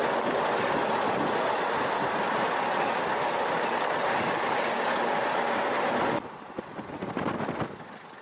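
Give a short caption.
Steady rumbling rush of a vehicle driving at speed over a desert road, with wind noise on the microphone.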